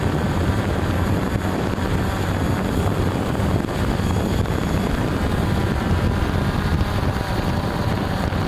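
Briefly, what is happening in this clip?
Multirotor drone's electric motors and propellers running steadily, heard up close from the drone itself. The whine drifts slightly up and down in pitch as it manoeuvres.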